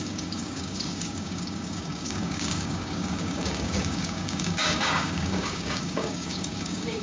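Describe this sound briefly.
Fish-paste-stuffed bell pepper pieces frying in oil in a non-stick pan: a steady sizzle with fine crackles.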